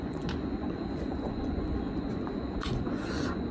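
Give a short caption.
Close-up eating sounds of rice and curry eaten by hand: chewing with small wet lip smacks and clicks, and fingers squishing the rice on the plate.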